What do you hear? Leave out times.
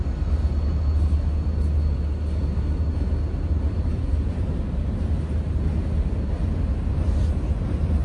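Freight train passing, led by EMD SD40-2 diesel locomotives: a loud, steady deep rumble of the diesel engines and the train rolling on the rails.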